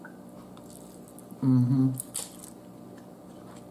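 A person eating noodles with her mouth close to the microphone: a short closed-mouth 'mmm' hum a little before halfway, followed by a couple of brief wet mouth clicks and smacks as she takes in another forkful.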